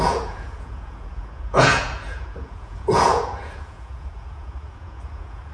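A man's forceful exhalations: three short, sharp breaths about a second and a half apart, pushed out with the effort of each rep of a heavy seated dumbbell shoulder press.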